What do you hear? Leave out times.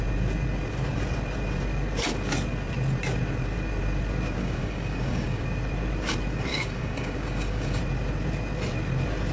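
Metal spatulas scraping and clicking against the frozen steel plate of a rolled ice cream pan as the ice cream is scraped up into rolls.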